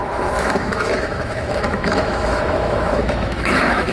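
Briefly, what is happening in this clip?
Skateboard wheels rolling on smooth concrete.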